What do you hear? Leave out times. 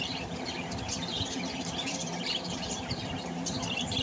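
A flock of budgerigars chattering with dense, rapid, high chirps and warbles, over a steady low hum.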